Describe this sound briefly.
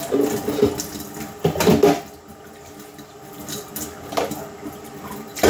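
Dishes clattering and knocking in a stainless-steel kitchen sink during hand washing, with water running from the tap. Several sharp clatters.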